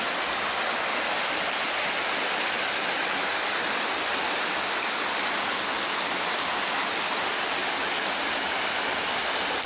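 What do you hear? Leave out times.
Shallow rocky river rippling over stones and riffles: a steady, even rush of running water.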